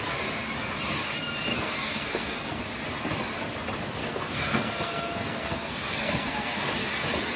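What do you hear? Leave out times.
Covered goods wagons of a freight train rolling past, a steady rumble and clatter of wheels over the rail joints. Short high squeals from the wheels come and go throughout.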